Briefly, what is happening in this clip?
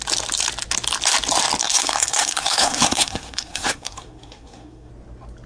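A Black Diamond hockey card pack being opened by hand.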